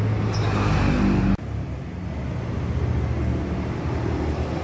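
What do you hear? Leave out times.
Low engine rumble of motor traffic, growing louder.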